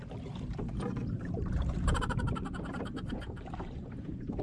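Kayak paddle strokes: a double-bladed paddle dipping and pulling through the water, with irregular splashes and drips over a low wind rumble on the microphone. A short squeak about two seconds in, at the loudest stroke.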